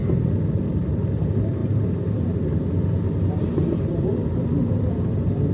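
Steady low rumble of a car's engine heard from inside the cabin.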